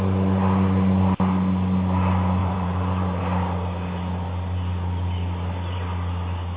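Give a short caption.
Propeller aircraft flying overhead.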